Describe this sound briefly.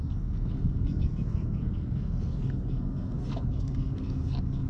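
Steady low rumble.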